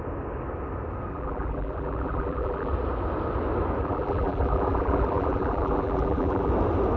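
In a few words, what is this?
jet airliner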